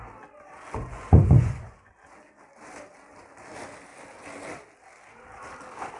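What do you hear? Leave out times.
Clear plastic wrapping crinkling and rustling as a chainsaw is handled and unwrapped.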